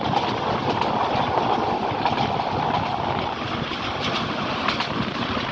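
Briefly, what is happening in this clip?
A moving train heard from on board: the steady rumble and rattle of the carriage running along the track at speed.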